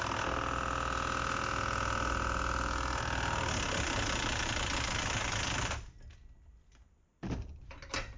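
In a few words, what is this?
impact wrench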